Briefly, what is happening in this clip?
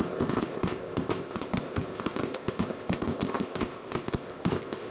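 Fireworks display.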